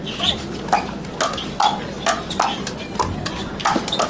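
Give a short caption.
Pickleball rally: paddles popping against the hard plastic ball.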